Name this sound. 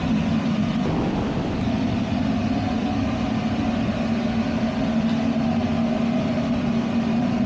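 machine hum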